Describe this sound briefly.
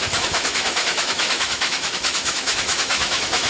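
Steam locomotive 3801 hauling its train, heard from an open carriage window: a loud, steady rush of exhaust, wheel-on-rail noise and wind, with a fast, even rhythm running through it.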